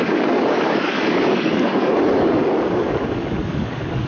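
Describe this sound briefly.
Boeing 737-800 jet engines (CFM56-7B) running at taxi power, a steady loud rush of jet noise.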